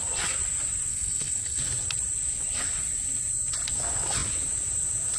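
Steady high-pitched chorus of insects buzzing, with a few faint light clicks about one and a half and three and a half seconds in.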